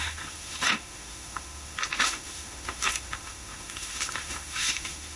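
Paper pages of a children's picture book rustling and crackling as they are handled and turned: a series of short crackles, the sharpest about a second in.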